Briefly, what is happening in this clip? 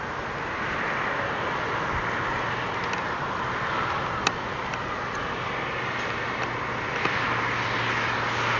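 A train approaching along the line, its running noise growing steadily louder.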